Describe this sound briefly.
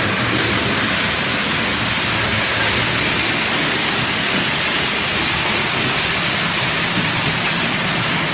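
OO gauge model trains running on the layout: a steady whirring hiss of motors and wheels on the track.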